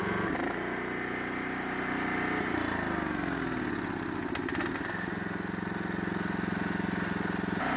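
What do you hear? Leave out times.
Kawasaki FB460V single-cylinder engine on a Scag 36-inch walk-behind mower, running steadily.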